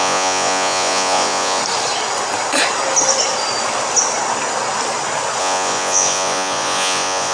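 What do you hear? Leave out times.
Outdoor forest ambience.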